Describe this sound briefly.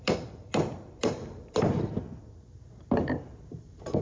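Hand hammering.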